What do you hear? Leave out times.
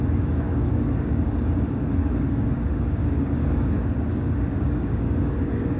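Seibu 30000 series electric commuter train running at steady speed, heard from inside the front cab: a steady rumble of wheels on rail with a steady low hum.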